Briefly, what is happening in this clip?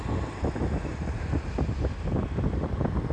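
Wind buffeting the microphone of a motorbike rider at speed, a dense, rough rumble that flickers rapidly, with the bike's running and road noise underneath.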